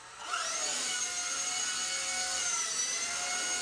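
Eachine E130 micro RC helicopter spooling up on its one-key takeoff: the motor whine rises in pitch about half a second in, then holds as a steady high whine with rotor rush as the helicopter lifts off and hovers.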